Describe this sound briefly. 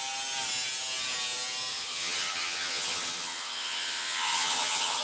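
Electric angle grinder with a cut-off wheel cutting through a sheet-steel truck fender, its motor pitch wavering up and down as it loads under the cut.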